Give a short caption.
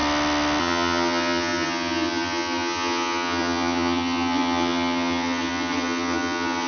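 Suzuki GSX-R inline-four engine held at high revs under acceleration, its pitch climbing slowly.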